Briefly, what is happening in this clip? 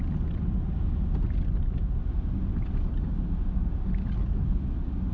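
Car driving on a wet road in heavy rain: a steady low road and engine rumble under the hiss of rain and wet tyres.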